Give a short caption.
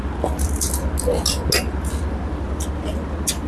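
Crisp, hollow pani puri shells cracking as fingers poke them open and they are bitten into, heard as scattered sharp crackles that come in quick bunches.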